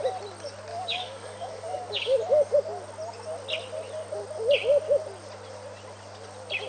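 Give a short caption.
Wild birds calling.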